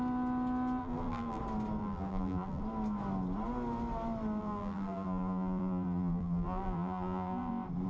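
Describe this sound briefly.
In-car sound of a Honda Cup race car's four-cylinder engine under full throttle.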